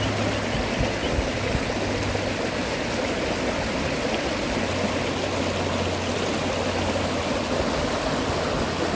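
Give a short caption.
Shallow creek rapids rushing and trickling steadily over rocks.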